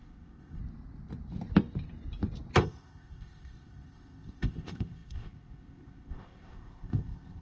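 Windshield wiper arms being lifted and handled on a car, giving a few sharp metallic clicks, the two loudest about one and a half and two and a half seconds in, over a steady low rumble.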